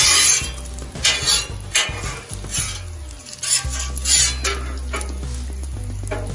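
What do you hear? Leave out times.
Metal spatula scraping and pushing food around on a hot griddle, with bacon fat sizzling.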